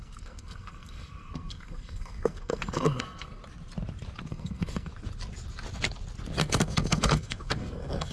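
Raccoons feeding on peanuts at a wooden feeder table: crackling, crunching and clicking as the nuts are handled and chewed, with a dense burst of clicks and knocks about six and a half seconds in. A brief voice-like sound slides in pitch about two and a half seconds in.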